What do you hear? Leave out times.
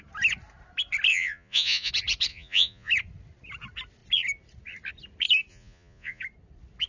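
Red-whiskered bulbul calling in short bursts of quick chirping notes and brief phrases.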